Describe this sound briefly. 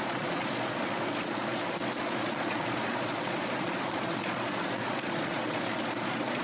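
Steady rain falling, with single drops clicking sharply now and then.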